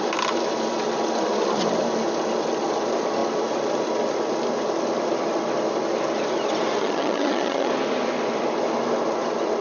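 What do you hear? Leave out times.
Batter-coated chicken deep-frying in a vat of hot oil.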